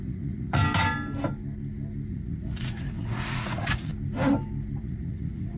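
A metal frying pan clanks down onto a portable gas stove's grate about half a second in, with a brief ringing. A crinkly rustle follows about two and a half seconds in as the foil window insulation is handled. A steady low hum runs underneath.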